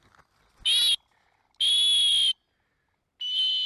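A dog-training whistle blown three times as signals to a working German shorthaired pointer: a short blast about a second in, a longer one around two seconds in, and a third, longest blast near the end, each a high steady tone.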